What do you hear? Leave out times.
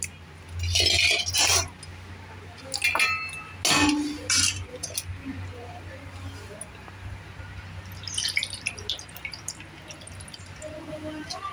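Stainless steel plates and bowls clinking and clattering as they are set down and shifted on the ground.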